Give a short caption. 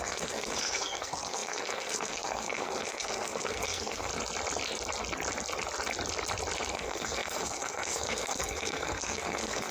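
Sardine tagine simmering in a metal tagine pot over a charcoal brazier: a faint, steady bubbling and sizzling of the sauce, with many fine crackles.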